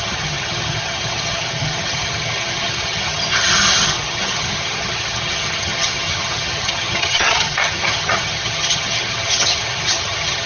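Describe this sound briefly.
Onion, garlic and crab paste sizzling in a wok over a gas burner.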